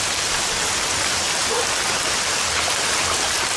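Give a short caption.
Steady rain falling on umbrellas and flooded ground, with scattered ticks of single drops.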